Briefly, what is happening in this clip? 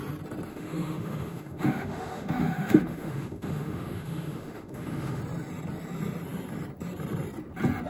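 Brother ScanNCut cutting machine running a cut: its motors whir in runs that shift in pitch as the cutting head and mat move, with a few light clicks.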